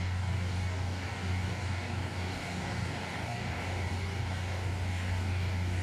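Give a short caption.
Loram rail grinding train at work: a steady deep diesel drone under the hissing grind of its rotating stones on the rails.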